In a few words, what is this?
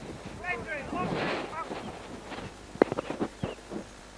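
distant voices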